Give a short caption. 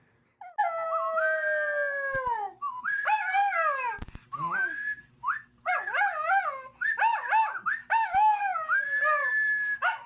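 Small dog 'singing': high-pitched howls that slide and warble, starting with quick short notes and moving into long howls that fall steeply in pitch.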